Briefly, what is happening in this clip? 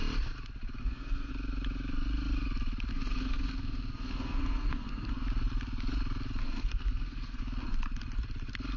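An off-road rally motorcycle's engine runs continuously, its revs rising and falling, over a heavy low rumble. Many small clicks and knocks run through it.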